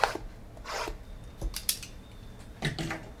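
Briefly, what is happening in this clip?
Sealed cardboard trading-card boxes and their plastic wrap being handled and torn open, with foil card packs rustling as they come out: a string of short crinkles, taps and clicks.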